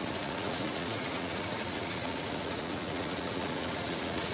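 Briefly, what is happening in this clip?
J190NL engine running steadily, driving a paddy thresher's drum as rice stalks are fed in and threshed. The loud mechanical din holds even throughout.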